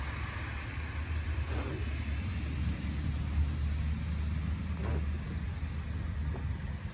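Road traffic on a wet, slushy street: a pickup truck drives past with a low rumble and tyre hiss, loudest about halfway through and then fading.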